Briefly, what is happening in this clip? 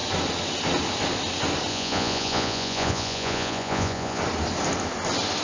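Trumpf Trumatic 200 Rotation CNC turret punch press punching sheet metal.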